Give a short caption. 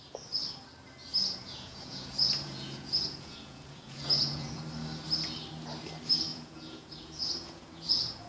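A bird chirping over and over.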